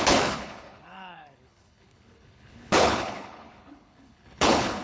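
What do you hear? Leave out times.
9mm pistol shots echoing in an indoor range.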